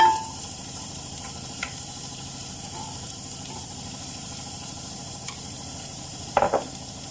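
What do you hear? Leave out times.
Wooden spatula stirring food in a frying pan, knocking and scraping against it now and then, with a few sharp knocks.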